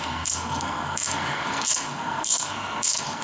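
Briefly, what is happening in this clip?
UK one-penny coins clinking together as they are handled and gathered into a hand.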